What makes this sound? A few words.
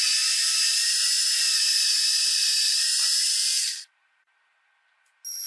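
power drill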